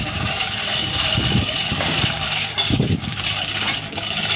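An engine running steadily at idle in the background, with a couple of brief low bumps about one and a half and three seconds in.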